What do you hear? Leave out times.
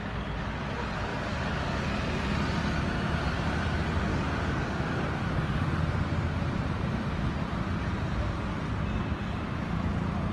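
Steady city road traffic: motorcycles, scooters, cars and auto-rickshaws passing.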